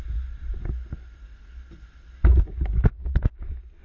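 Handling noise on a helmet-mounted action camera: a low rumble with light knocks, then a loud bump about two and a half seconds in and several sharp knocks as the camera and helmet are moved.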